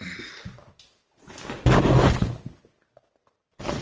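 Cotton quilt top being gathered and handled, the fabric rustling in two stretches, with a dull thump about two seconds in.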